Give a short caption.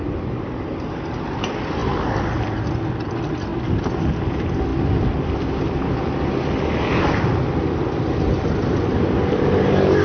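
Continuous street traffic noise, with vehicles running and passing.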